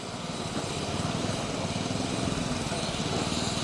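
Miniature-railway locomotive standing at the platform: a steady, rapid low pulsing like a small engine, with a hiss over it, growing louder over the first second.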